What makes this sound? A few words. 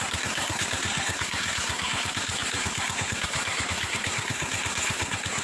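tractor engine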